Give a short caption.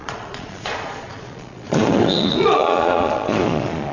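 Table tennis rally.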